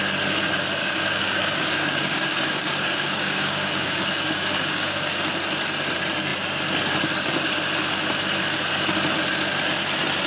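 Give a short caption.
Homemade mini corn sheller running steadily: a belt-driven electric motor salvaged from a water pump spins the shelling drum with a low hum, over a continuous dense rattle as dry kernels are stripped from cobs pushed in by hand.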